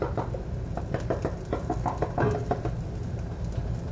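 Stingray pieces frying in butter in a pan, with irregular light pops and clicks, while seasoning is shaken from a tin over them.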